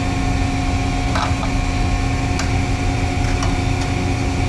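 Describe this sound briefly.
Steady hum of industrial plant machinery, with low rumble and several constant tones, plus a few light clicks as wires are handled.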